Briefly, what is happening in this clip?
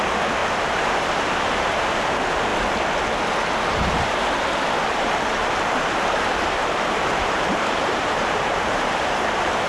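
Steady rushing of flowing river water, with a couple of soft low thumps.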